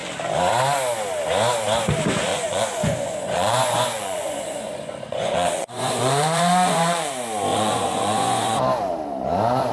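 Chainsaw engine revving up and down over and over, its pitch rising and falling about once a second, with a sudden brief drop about five and a half seconds in and a dip near the end before it climbs again.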